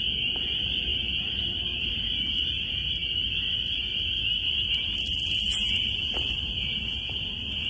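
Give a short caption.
A frog chorus: a steady, high-pitched, unbroken drone of many calling frogs, with footsteps rustling through dry leaves underneath.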